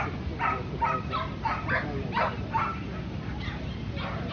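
A dog barking in a quick run of short, high yaps, about two or three a second, easing off after about three seconds.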